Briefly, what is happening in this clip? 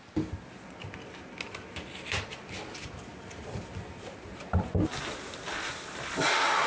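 Handling sounds at a card table.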